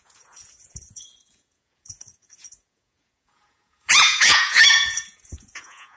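Chihuahua puppy giving about three quick, high-pitched yaps about four seconds in. Before that there are faint light clinks from its collar tag as it moves.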